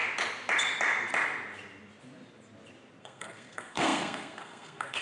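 Table tennis rally: the plastic ball pings off bats and table in quick succession, about three hits a second. A single louder, ringing hit comes about four seconds in, followed by a few lighter ticks near the end.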